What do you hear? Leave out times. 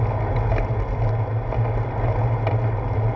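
Steady rumble of a bicycle rolling along a wet paved path, picked up through a handlebar-mounted GoPro: tyre noise and road vibration coming through the mount, with faint scattered ticks.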